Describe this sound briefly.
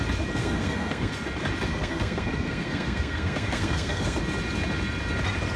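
Freight train of tank cars rolling past at speed: a steady heavy rumble with the wheels clacking over the rail joints.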